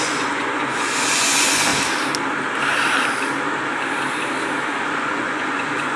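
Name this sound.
hiss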